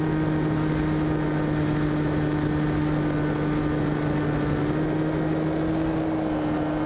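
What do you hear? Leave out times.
Electric motor and propeller of an FPV Raptor model plane, heard through its onboard camera, running at a steady pitched whine over a rush of air.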